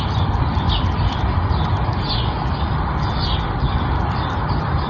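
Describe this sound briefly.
Small birds chirping in short, scattered high calls.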